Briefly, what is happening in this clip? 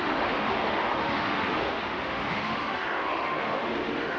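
A jump jet's engine running at high power in a hover: a loud, steady rushing jet noise that holds an even level throughout.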